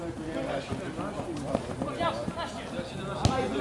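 Distant shouts and calls of footballers on the pitch, with one sharp knock of the ball being kicked a little past three seconds in.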